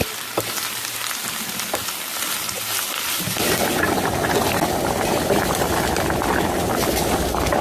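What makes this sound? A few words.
boiling stew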